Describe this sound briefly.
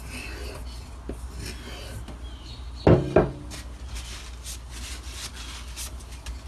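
A knife edge stroked along a strop loaded with white polishing compound, a light rubbing scrape.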